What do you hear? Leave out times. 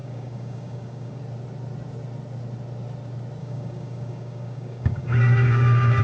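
Electric citrus juicer's motor humming steadily as fruit is pressed onto its spinning reamer cone.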